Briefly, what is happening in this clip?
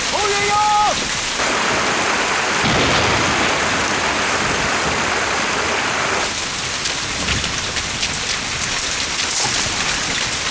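Heavy rain pouring steadily, with thunder rumbling low underneath. The sound of the rain shifts abruptly several times.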